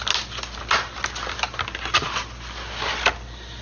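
Paperboard six-pack carton being opened at the top and an aluminium beer can pulled out: cardboard rustling and crinkling, with one sharp click about a second in.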